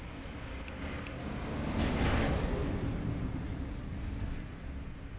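A low rumble that swells to its loudest about two seconds in and then fades, like a vehicle passing by, with two sharp clicks about half a second in.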